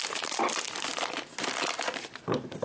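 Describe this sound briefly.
Packaging crinkling and tearing as a small cardboard blind box is opened and a mini vinyl figure is unwrapped by hand.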